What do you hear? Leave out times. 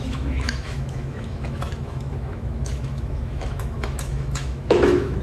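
Close-up eating of braised squid and rice.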